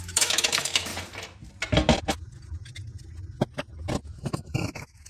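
A screwdriver scraping and prying at an aluminum heat sink held in a plastic housing, a dense run of clicks and scrapes. From about two seconds in come several sharp knocks as a hammer strikes the screwdriver and part.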